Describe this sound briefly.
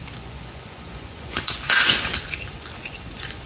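Clear slime being opened from its plastic container and pulled out into a glass dish.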